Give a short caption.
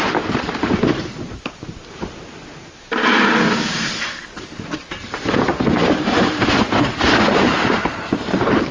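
A feed scoop scraping and digging into a paper sack of poultry feed, the sack rustling, and feed poured into a bucket, in several separate bouts of handling noise.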